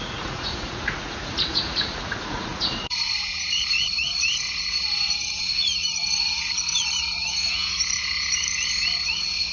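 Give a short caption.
Added nature ambience.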